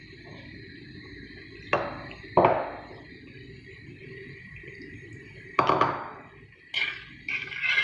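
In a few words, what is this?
pan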